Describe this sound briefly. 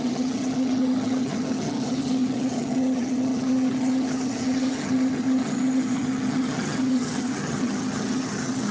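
Diesel Chevrolet Silverado pickup's engine held at high, steady revs under full load as it pulls the sled.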